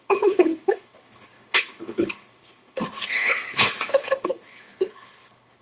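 Girls giggling and making short, wordless vocal noises in separate bursts, with a longer, breathier laugh about three seconds in.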